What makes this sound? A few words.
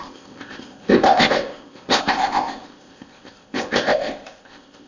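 hobby knife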